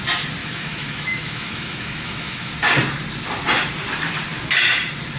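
Steady hum and roar of a commercial kitchen's gas range and extractor hood, with four short clatters of cookware on the stove in the second half.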